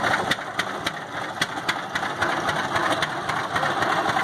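1929 Rumely OilPull Model X tractor's slow-turning two-cylinder engine running as it drives past, a steady beat of exhaust pops about four a second.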